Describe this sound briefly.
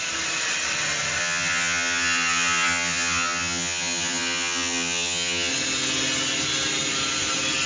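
A steady hiss runs through.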